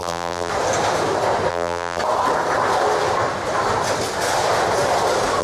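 Ten-pin bowling alley din: bowling balls rolling down wooden lanes in a steady rumble, with scattered clatters of pins being knocked down.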